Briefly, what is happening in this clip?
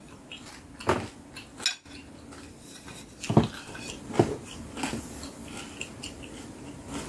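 Close-up chewing of a mouthful of crispy Thai salad (crispy fish, crispy pork, pork rinds), faint, with a few short crunches and clicks scattered through it.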